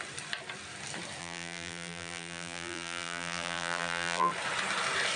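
Sliced onions and garlic frying in oil in a pan with ground spices added: a steady sizzle with spatula stirring, growing louder in the second half as the spices turn to a wet paste in the hot oil.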